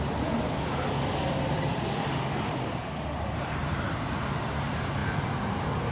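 Steady outdoor street ambience: a low, even rumble of road traffic with no distinct events.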